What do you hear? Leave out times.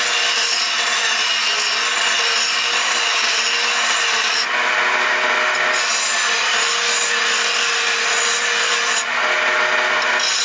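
Bench grinder's abrasive wheel grinding a steel knife blade: a steady rasping hiss over the motor's hum.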